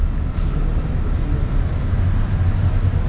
Zhudong Station, Zhudong Township - In the station hall
In the station hall
Hsinchu County, Taiwan, 17 January 2017